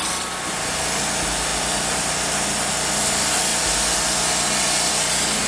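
TimberKing 2000 portable band sawmill sawing through a hemlock cant: a steady rasping cut from the band blade over the mill's engine running underneath.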